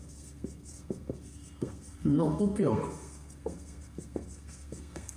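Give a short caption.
Marker pen writing on a whiteboard: a run of short strokes and scratches as words are written out.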